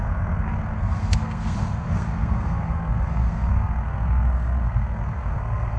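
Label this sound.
hum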